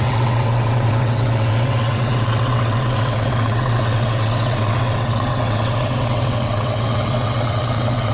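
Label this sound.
truck engine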